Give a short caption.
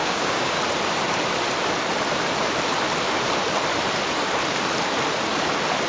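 Shallow mountain stream rushing over rocks close by: a steady, even rush of water.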